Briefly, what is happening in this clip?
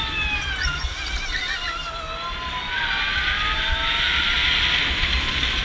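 Electric go-kart motors whining from the driver's kart and others on track, the pitch climbing and falling again and again as the karts speed up and slow for corners, over a low rumble from the tyres and chassis on concrete.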